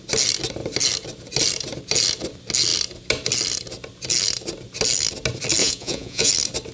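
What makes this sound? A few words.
ratchet wrench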